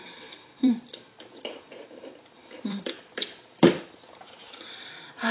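Close-miked mouth sounds of a person chewing a coffee shake with crispy coffee crystals in it: small wet clicks, with a few short closed-mouth hums between them.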